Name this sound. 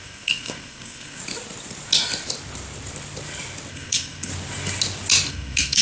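screwdriver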